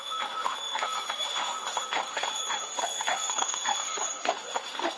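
Draft horses' hooves clip-clopping irregularly on a paved street as they pull carts, with harness bells ringing over a steady high ringing tone.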